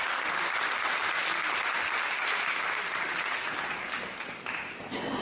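Audience applauding, a dense patter of many hands clapping that thins out and dies away about four and a half seconds in.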